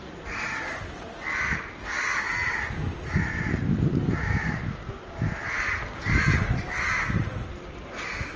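A crow cawing over and over, a string of about a dozen short harsh caws, one or two a second, with a few low rumbling bumps in the middle.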